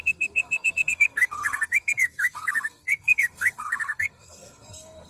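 White-rumped shama (murai batu) singing: a fast run of clear, evenly repeated notes, then varied whistled phrases with falling notes, stopping about four seconds in.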